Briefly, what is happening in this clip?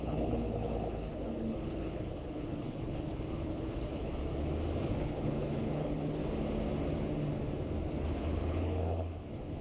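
John Deere 7530 Premium tractor's six-cylinder diesel engine running hard under load, hauling a 3000-gallon slurry tanker on the road, with a serious note.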